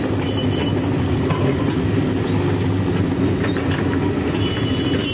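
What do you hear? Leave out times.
Diesel engine of a Manitou backhoe loader running steadily under load as the backhoe arm works, a continuous low drone with a few faint knocks.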